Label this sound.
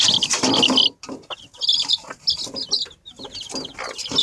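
chicken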